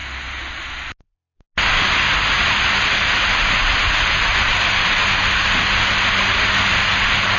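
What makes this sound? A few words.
hiss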